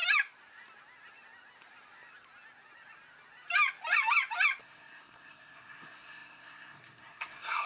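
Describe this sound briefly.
Geese honking.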